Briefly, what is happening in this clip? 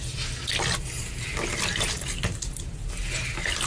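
Wet floral foam being crumbled and squeezed by hand: a continuous run of small irregular crackles and squishing with dripping water, broken by a few louder sharp snaps.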